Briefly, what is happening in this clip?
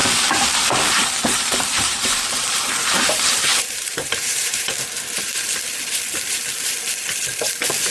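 Strips of fish cake sizzling as they stir-fry in hot oil with garlic over high heat, with repeated scrapes and taps of a spatula turning them in the pan.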